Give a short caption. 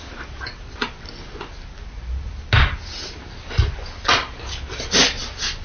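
Scattered light clicks and taps of cracker and pretzel snack pieces being handled over a wooden cutting board.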